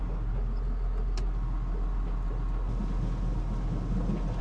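John Deere 7530 tractor's six-cylinder diesel engine running steadily, heard from inside the cab, with a single sharp click about one and a half seconds in.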